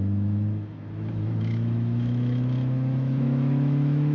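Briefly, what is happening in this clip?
K-swapped Honda Civic's inline four-cylinder engine heard from inside the cabin while driving.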